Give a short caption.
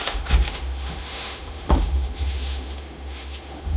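Baking paper and a plastic food glove crinkling and rustling as baked potato wedges are picked up off the tray, with irregular light clicks and scrapes.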